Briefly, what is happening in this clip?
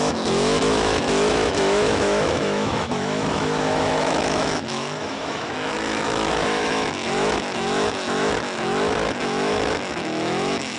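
Supercharged Holden VK Commodore's engine held at high revs through a burnout, the revs rising and falling again and again over the steady hiss of spinning tyres.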